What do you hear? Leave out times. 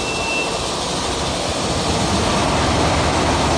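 Mammut VM7 single-needle lockstitch quilting machine running, a steady dense mechanical noise mixed with the hum of the mill floor.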